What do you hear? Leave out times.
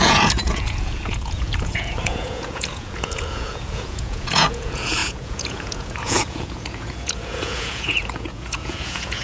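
People chewing and biting into spicy braised chicken and chewy beef intestines, with scattered sharp clicks and scrapes of a metal ladle and chopsticks against the cast-iron cauldron-lid pan, over a low steady rumble.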